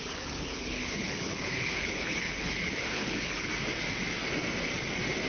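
High-pressure rinse wand at a self-serve car wash spraying water over a car: a loud, steady hiss, with a faint high whine coming in about one and a half seconds in.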